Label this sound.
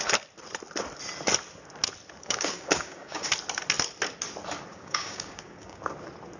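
airsoft gun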